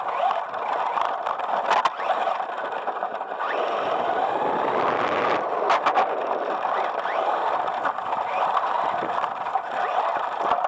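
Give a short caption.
Traxxas Stampede 4x4 electric RC truck driving, heard close up from on board: the motor and gears whine, the pitch rising and falling with the throttle, over tyre and rolling noise.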